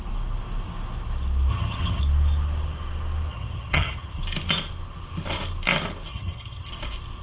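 A few sharp metallic clinks, about half a second to a second apart, as a spoon lure fitted with split rings, a swivel and a treble hook is handled, after a low rumble of handling noise lasting a second or so.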